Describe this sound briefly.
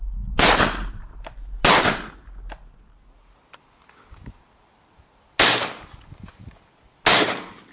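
Four shotgun shots at wood pigeons, fired as two pairs.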